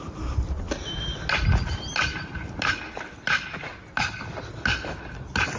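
Footsteps on dry, sparse grass, an even walking pace of about three steps every two seconds, each step a short crunch.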